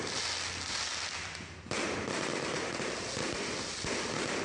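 Aerial firework shells bursting: a sudden loud bang right at the start and another about one and a half seconds in, each followed by a long spell of dense crackling.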